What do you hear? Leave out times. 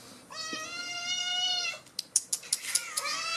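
Domestic cats meowing repeatedly.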